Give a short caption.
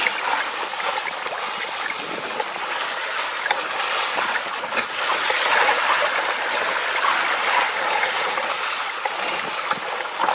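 Water rushing and splashing along the hull of a JY15 sailing dinghy moving under sail, a steady hiss that dips briefly a few times.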